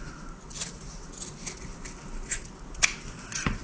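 Fabric scissors snipping through the layered seam allowance of a small cotton-and-Insul-Bright appliqué leaf, trimming it down. A series of faint, short snips at an uneven pace.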